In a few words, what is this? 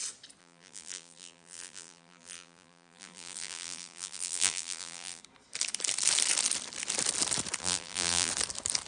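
packaging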